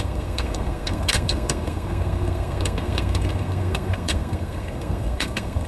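Prairie dog crunching chickpeas: faint, irregular sharp crunches, the loudest about a second in and near the end, over a low steady hum.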